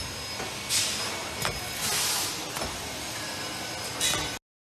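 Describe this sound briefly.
Automatic glass circle-cutting machine working over a glass sheet.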